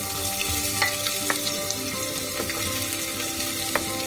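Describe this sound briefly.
Chopped onions sizzling as they drop into hot oil in an aluminium pressure cooker, with a wooden spatula scraping and tapping them off a plate.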